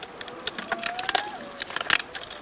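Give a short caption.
Rubber brake-booster vacuum hose being worked off its fitting by hand: faint scattered clicks and handling noises.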